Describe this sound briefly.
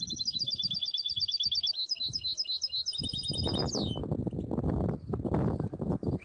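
A canary singing fast trills of rapidly repeated high notes, in two bouts.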